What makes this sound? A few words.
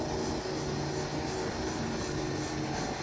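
engine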